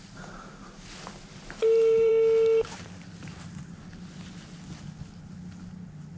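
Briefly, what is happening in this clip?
Telephone ringback tone on an outgoing call.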